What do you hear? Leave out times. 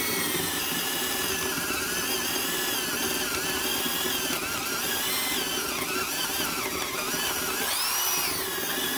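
Makita 6510LVR 3/8-inch corded drill boring a 1-1/8-inch spade bit into wood. The motor's whine keeps dipping in pitch and recovering as the bit bites, the drill labouring under the load.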